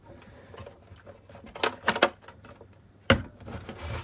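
Hands handling a toy-grade RC crawler's hard plastic body shell: a few sharp plastic clicks and knocks, the loudest about three seconds in, with a short scrape near the end.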